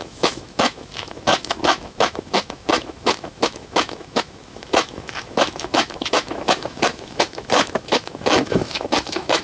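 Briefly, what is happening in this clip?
Close-miked chewing of tobiko (flying fish roe).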